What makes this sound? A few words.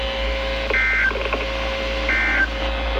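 weather radio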